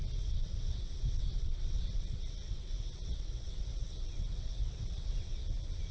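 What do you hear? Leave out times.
Steady chorus of summer insects, a continuous high shrill in two bands, over gusty wind buffeting the microphone as an uneven low rumble, which is the loudest sound.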